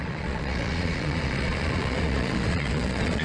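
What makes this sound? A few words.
train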